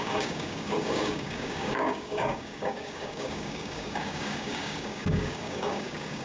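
Hands strapping a plastic cyclone separator down onto a plywood box with a bungee cord: the cord rubs and a few knocks sound on the wood, two close together about one and a half seconds in and one heavier thump about five seconds in.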